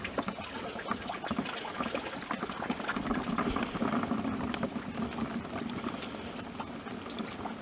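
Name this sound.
pouring water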